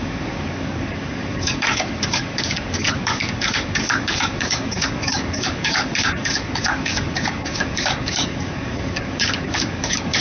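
A tarot deck being shuffled by hand: a quick run of crisp card slaps and flicks, about three or four a second. It starts about one and a half seconds in, stops near the end, and two last slaps follow.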